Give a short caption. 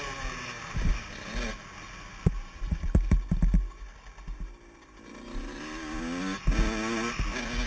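Yamaha YZ125 two-stroke single-cylinder engine revving hard, its pitch climbing and dropping again and again as the throttle is opened and shut through the gears. Heard from a helmet camera with steady wind noise and occasional low thumps over the bumps.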